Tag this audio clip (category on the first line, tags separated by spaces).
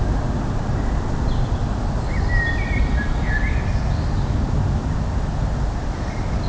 Soundscapes > Nature
alice-holt-forest artistic-intervention data-to-sound field-recording modified-soundscape natural-soundscape phenological-recording raspberry-pi soundscape weather-data